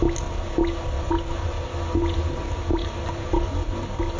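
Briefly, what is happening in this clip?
Live electroacoustic improvised soundscape: a dense noisy texture with scattered crackles over steady low drone tones.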